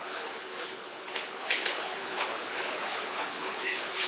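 Background hubbub of a busy indoor concourse: faint distant voices with a few short clicks and clatters.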